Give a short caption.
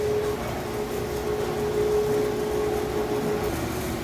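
Ellis metal-cutting band saw running.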